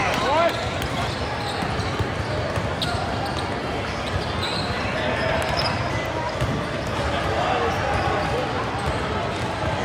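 A basketball bouncing on a hardwood court during a game, with players' calls and background voices in a large indoor gym.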